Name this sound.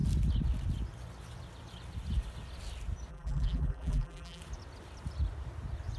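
wind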